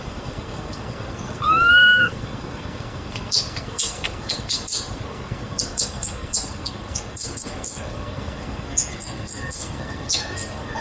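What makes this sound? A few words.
monkey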